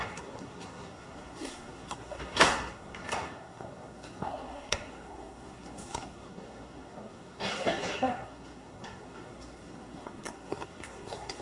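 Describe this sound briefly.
Close, wet chewing and mouth clicks of a man eating chewy seasoned skate, irregular throughout.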